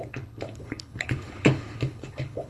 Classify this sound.
Sound effects > Human sounds and actions